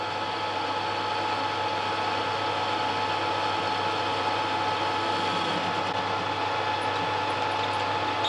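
Metal lathe running steadily under cut, a constant whine from its motor and gearing, as the turning tool takes a 1.1 mm deep pass down a pin to bring it to about 7.9 mm diameter. A few faint ticks come near the end.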